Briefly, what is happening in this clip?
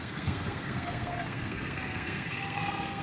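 Road traffic through a flooded street.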